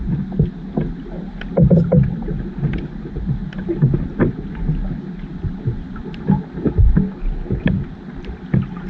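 Underwater sound picked up by a submerged camera: a low steady rumble of moving water with irregular knocks and clicks. The loudest knocks come about one and a half seconds in and again about six and a half seconds in.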